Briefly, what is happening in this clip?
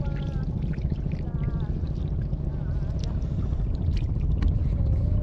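An eel and small fish thrashing in shallow water on a fishing net: many short splashes and drips over a steady low rumble.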